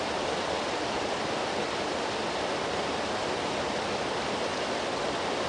On the bridge over the Neglinka river. You can hear the water rushing. Day. Warm winter.